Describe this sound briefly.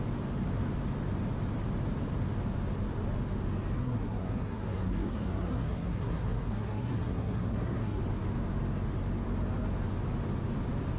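Single-engine piston airplane's engine and propeller running steadily at a constant drone.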